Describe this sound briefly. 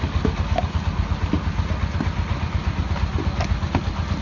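An engine running steadily with a fast, low pulsing beat. Scattered sharp knocks and clicks sound over it.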